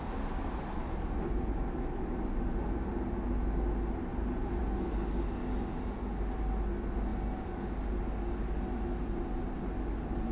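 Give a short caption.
Hanshin Railway express train at speed, heard from inside the car: steady rumble of wheels on rail with a faint whine that rises slightly in pitch.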